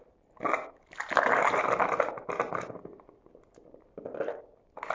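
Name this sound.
boiling water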